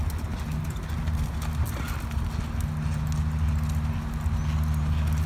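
Hoofbeats of a sorrel mare loping on soft arena dirt under a rider, over a steady low hum.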